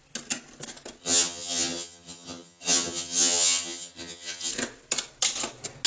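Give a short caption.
Thawing frost and ice being scraped and broken loose by hand from the inner wall of a switched-off freezer during defrosting.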